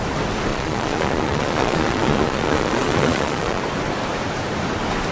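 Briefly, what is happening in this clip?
Steady, even rush of lake waves and wind, with wind buffeting the microphone.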